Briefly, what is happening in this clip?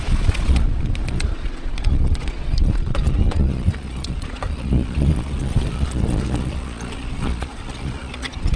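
An electric mountain bike ridden up a rough, rocky technical climb: a loud low rumble of wind buffeting the microphone, with frequent knocks and rattles from the bike over the rocks.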